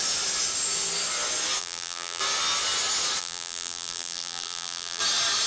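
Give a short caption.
Electric mitre saw spinning up with a rising whine.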